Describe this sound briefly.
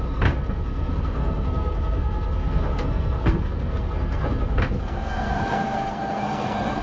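Sailboat's inboard engine running steadily under way.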